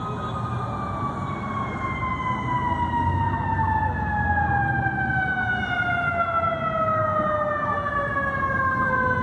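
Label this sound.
siren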